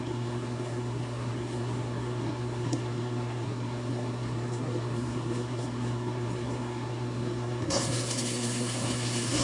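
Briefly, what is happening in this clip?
Gillette ProGlide Chill five-blade cartridge razor scraping through stubble in short strokes, over a steady low hum.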